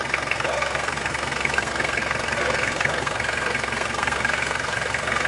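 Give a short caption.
Canal boat engine idling with an even, rapid beat and a steady whine, driving a newly fitted PowerTwist Plus link V-belt.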